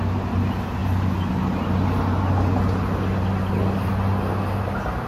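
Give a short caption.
Steady outdoor traffic rumble beside a rail line.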